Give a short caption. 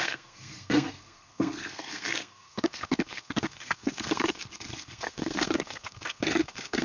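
Metal spoon stirring rye flour and lukewarm water in a bowl, mixing a sourdough starter: repeated scraping strokes through the thick, wet batter.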